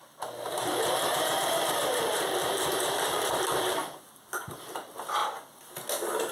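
Electric home sewing machine stitching a straight seam, its motor pitch rising and falling, stopping about four seconds in. A few short clicks and rustles follow as the fabric is handled at the machine.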